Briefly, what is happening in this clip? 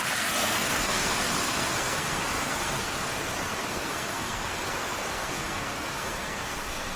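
A vehicle driving past on a wet, slushy street.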